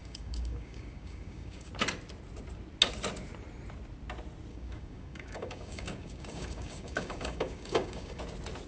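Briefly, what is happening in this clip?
Hard plastic parts clicking, tapping and knocking as they are handled and seated inside a laser printer's fuser area. There are irregular small clicks throughout.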